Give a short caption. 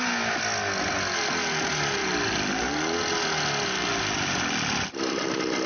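Outboard motor running and being revved, its pitch swooping up and down.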